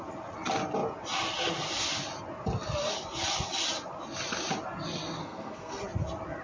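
A straightedge dragged across fresh cement-sand plaster on a wall, a rough rasping scrape in repeated strokes as it screeds off the excess mortar. A few sharp knocks in between.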